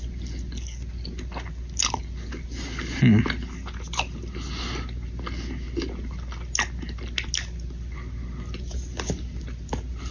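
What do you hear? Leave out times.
A person chewing a mouthful of loaded fries, with soft wet mouth clicks and smacks.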